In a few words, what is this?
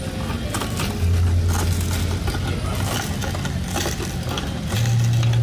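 glass scraping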